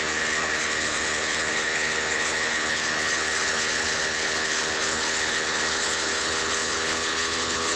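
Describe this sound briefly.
Small outboard motor on a kayak running steadily under way, a loud, even engine note.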